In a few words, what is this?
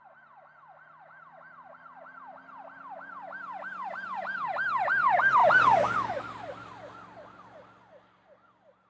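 siren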